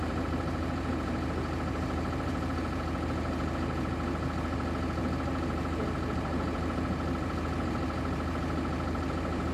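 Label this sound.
bus engine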